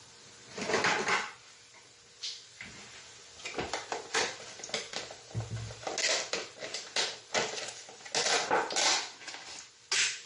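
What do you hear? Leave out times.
Kitchen handling sounds around a plastic mixing bowl of akara bean batter.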